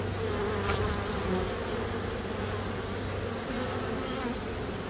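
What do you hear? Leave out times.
A colony of honey bees buzzing in an opened hive: a steady, low, many-voiced hum, swelling now and then as bees pass close.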